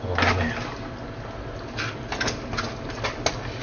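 Wooden chopsticks clicking lightly against the stainless hot pot and dipping bowl, about half a dozen small clicks over the second half, while lamb slices are cooked in the broth. A short murmur of voice comes about half a second in.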